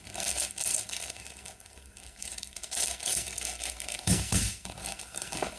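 Plastic layers of a 10x10x10 Rubik's cube clicking and scraping as they are turned by hand, with two louder knocks about four seconds in.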